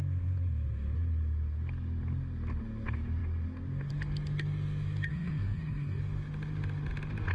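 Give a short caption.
Jet ski engine running at speed, its low note stepping up and down a few times, mixed with wind on the microphone and occasional slaps of water against the hull.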